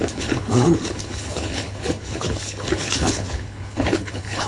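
A gift bag rustling and crinkling as hands rummage inside it, trying to pull the present out, in scattered soft rustles and small taps.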